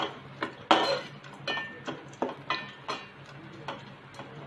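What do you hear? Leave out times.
Steel perforated ladle clinking and scraping against a stainless steel pan while a mixture of dal and spices is stirred: about a dozen sharp, ringing metal clinks at irregular intervals.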